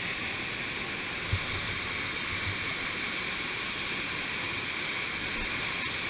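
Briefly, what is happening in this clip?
Whitewater of a waterfall and rapids rushing steadily around a solo canoe, with scattered low thumps.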